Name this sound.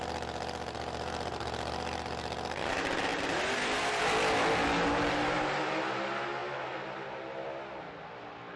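race car engine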